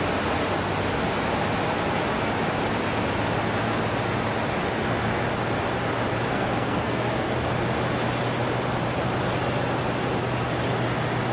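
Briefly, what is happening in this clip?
Twin-engine jet airliner's engines at takeoff power: a steady, even rushing noise with a low hum underneath.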